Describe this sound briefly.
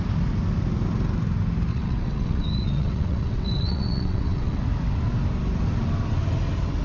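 Busy market street ambience: motor traffic running nearby as a steady low rumble.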